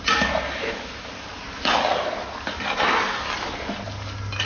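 A large metal ladle scraping and knocking against a big cooking pot while melted jaggery and tamarind curry is stirred. There are about three strokes, each opening with a knock and trailing off in a scrape.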